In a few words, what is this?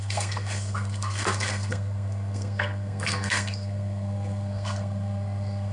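caiman splashing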